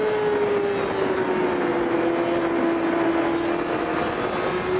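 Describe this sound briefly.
Sport bike's engine heard from onboard at speed.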